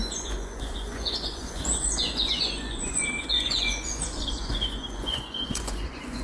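Songbirds singing: a string of high chirps and short descending trills, which stop about six seconds in.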